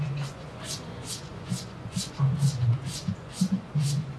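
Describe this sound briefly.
Hands scrubbing shampoo lather through hair and scalp.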